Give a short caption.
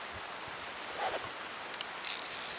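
A fishing reel working in short bursts of fine, high-pitched ticking, about eight of them, while the bent rod plays a hooked fish.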